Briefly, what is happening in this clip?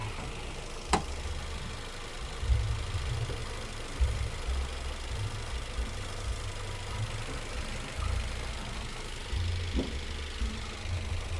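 A Toyota Rush's four-cylinder VVT-i petrol engine idling steadily, with scattered light clicks and knocks.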